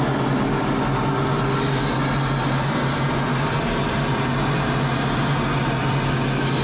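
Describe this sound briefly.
Steady cockpit noise of an aircraft in flight: a constant low engine drone with a few steady higher tones, under an even rush of air over the canopy. The sound does not change.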